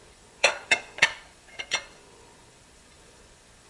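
A plate clinking against a glass mixing bowl as ground beef is tipped in: about five sharp, ringing clinks in quick succession, starting about half a second in and ending by two seconds.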